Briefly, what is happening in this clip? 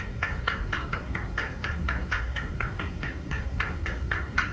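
Conure clicking.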